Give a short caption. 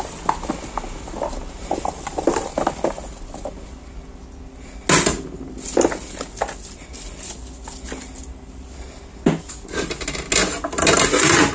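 Chopped fruit tipped from a plate into a plastic tray: irregular soft pattering and clicking as the pieces land, with a few sharp knocks, about four of them spread through.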